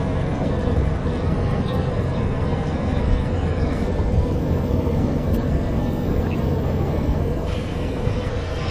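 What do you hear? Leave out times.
Steady low hum of an idling car engine.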